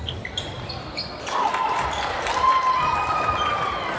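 A basketball bouncing on a gym floor during a game, with short knocks and voices in the hall.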